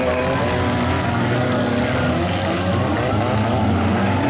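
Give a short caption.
Several democross cars racing around a dirt track together, their engines revving with pitches rising and falling over one another.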